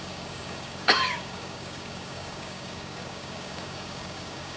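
A single sharp cough about a second in, over a steady low hum.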